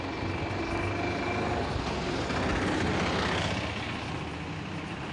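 A motor vehicle passing close by. Its engine and road noise build to a peak about three seconds in, then fade.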